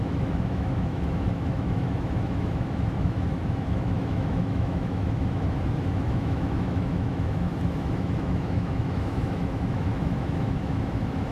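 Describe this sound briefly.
Inland cargo barge's diesel engine running steadily, a low drone with a few held tones over even noise.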